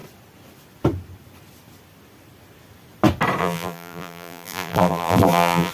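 Wooden knocks and clattering, from a wooden dough board on a metal basin being handled during bread making: one sharp knock about a second in, then two bursts of clatter, the loudest near the end.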